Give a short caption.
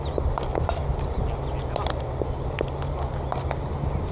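About a dozen sharp clicks and knocks at irregular intervals, over a steady low rumble.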